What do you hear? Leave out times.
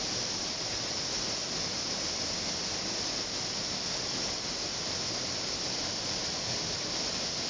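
Small forest waterfall pouring steadily into a rocky pool: a constant, even rush of falling and splashing water.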